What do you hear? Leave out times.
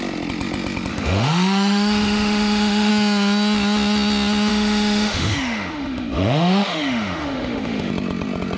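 Two-stroke chainsaw cutting into a tree trunk to make the felling cut.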